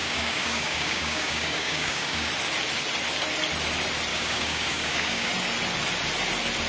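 Heavy rain mixed with hail pouring down, a dense, steady hiss of falling water and hailstones on the ground.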